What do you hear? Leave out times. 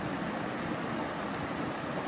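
Shallow river rapids rushing over rocks, a steady hiss of running water.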